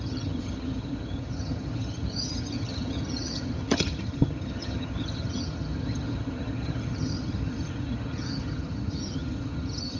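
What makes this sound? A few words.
cricket bat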